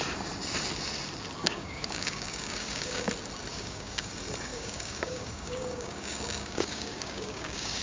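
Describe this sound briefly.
Fire crackling and hissing in a small steel Firebox stove, with fat sizzling as a thick steak is seared over the flames. Occasional sharp pops stand out from the steady hiss.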